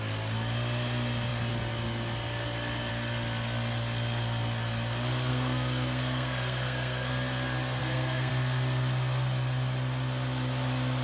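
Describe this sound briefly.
Honda GX35 four-stroke single-cylinder outboard engine being wound up slowly.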